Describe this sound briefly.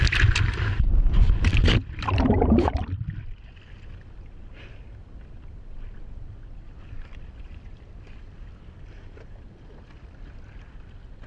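Wind buffeting the microphone and water rushing past a windsurf board under sail.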